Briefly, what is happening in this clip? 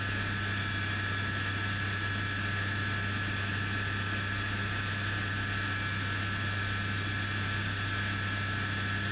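Rotax 912 iS Sport four-cylinder boxer engine and propeller of an F6 Hydran light aircraft in flight, heard inside the cockpit as a steady, even drone.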